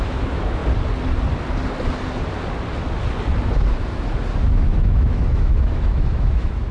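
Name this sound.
wind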